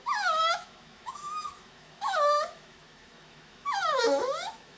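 Cockapoo puppy whining, reluctant to go down the stairs: a string of short high whines, most falling in pitch, the longest near the end dipping and then rising again.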